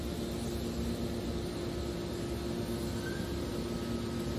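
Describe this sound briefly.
Hydraulic scrap metal baler running: a steady mechanical hum from its hydraulic power unit.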